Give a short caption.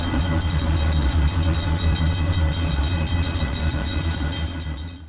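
BNSF freight train of tank cars rolling past.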